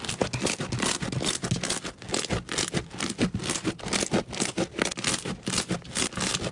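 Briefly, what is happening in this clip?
A large slime being kneaded and squeezed by hand, with a dense run of crackling, popping clicks.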